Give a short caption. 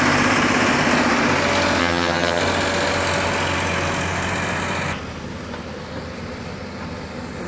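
Sonalika DI-740 tractor's diesel engine running steadily as it hauls a loaded trolley past, its sound slowly fading.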